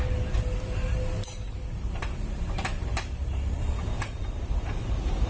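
Long screwdriver working a screw in a photocopier's rear casing, with a few sharp metallic clicks as the tip catches and turns, over a steady low hum.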